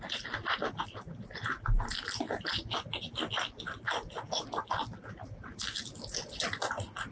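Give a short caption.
Close-miked chewing and wet mouth sounds from eating spicy chicken biryani with the fingers: an irregular run of smacks, clicks and soft crunches, a few of them louder.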